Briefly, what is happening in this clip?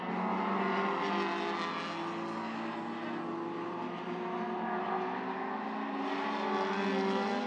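Several mini stock race cars running laps together, their engine notes rising and falling as they circle and pass.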